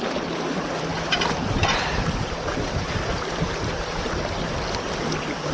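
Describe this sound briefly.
Shallow stream water rushing over rocks.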